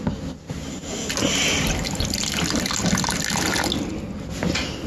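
Liquid dripping and slopping with small wet clicks as a wet red crystal is handled and eased out of its plastic cup in a plastic tub of crystal-growing solution.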